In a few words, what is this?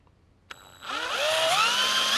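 drill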